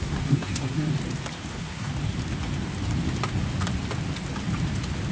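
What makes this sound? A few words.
thunderstorm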